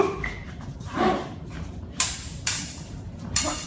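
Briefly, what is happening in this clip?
Stage-combat swords clashing, about a dozen sharp clangs at irregular intervals as the blades strike and parry.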